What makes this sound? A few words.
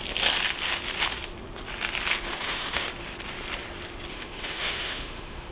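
cling film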